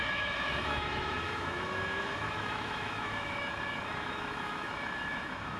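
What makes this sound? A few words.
siren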